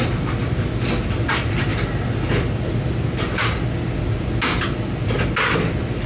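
Light metallic clicks and clinks of hand tools and small engine parts being handled, about eight separate taps spread out, over a low steady hum.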